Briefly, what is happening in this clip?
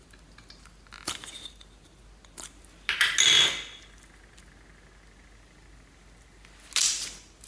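Plastic squishy toys filled with gel beads being handled over a glass bowl of slime: a string of about a dozen sharp clicks and knocks.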